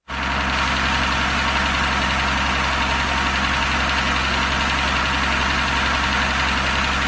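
A steady, unchanging low hum with a hiss over it, starting just after a brief drop to silence.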